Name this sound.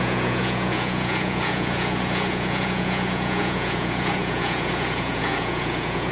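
feed chopper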